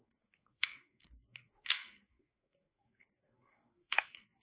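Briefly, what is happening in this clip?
Bangles clinking on a wrist as hands shape and roll dough balls: scattered light clinks in short clusters, with gaps between them.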